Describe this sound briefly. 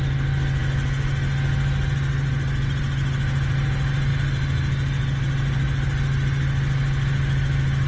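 Steady drone of a light helicopter in flight, heard from inside the cabin: a strong low hum from the engine and rotors over a rushing noise.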